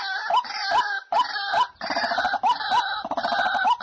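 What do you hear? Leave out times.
White-breasted waterhens calling.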